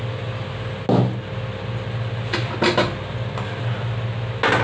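Metal cookware knocking on a steel gas stove as pots are moved off and onto the burner: one heavy clunk about a second in, a few lighter knocks around three seconds, and a quick cluster of clanks near the end, over a steady low hum.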